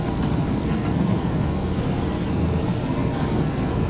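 Steady room noise, a constant low rumble and hiss at an even level, with a few faint taps of laptop keys.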